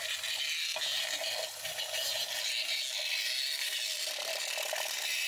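Handheld battery milk frother whirring steadily as it whisks matcha in a glass measuring cup.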